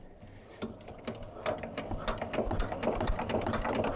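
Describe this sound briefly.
Old site dumper's engine, unused for over a year, starting up.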